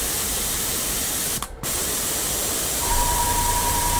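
Gravity-feed airbrush spraying water out of its nozzle into a cleaning pot: a steady hiss of air and mist as primer is flushed out until the water runs clear. The spray cuts out briefly about one and a half seconds in, then resumes, and about three seconds in a low hum with a steady whine joins it.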